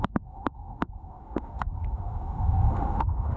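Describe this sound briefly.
Sea water lapping.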